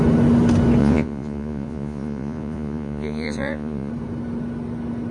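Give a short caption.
Airliner cabin noise.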